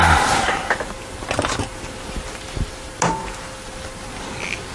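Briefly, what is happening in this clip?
Irregular clicks and light knocks of hands working among the parts and wires of an open Tandberg TP41 radio chassis.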